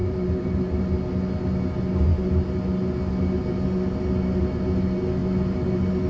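Inside the cabin of an Embraer ERJ-145 taxiing, its rear-mounted Rolls-Royce AE 3007 turbofans run at low taxi power: a steady hum and whine over an uneven low rumble.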